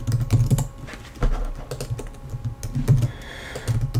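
Typing on a computer keyboard: an irregular run of key clicks with brief pauses.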